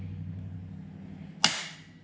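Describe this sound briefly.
A steady low hum.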